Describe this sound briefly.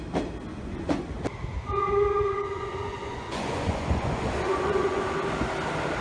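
Train horns over train rumble.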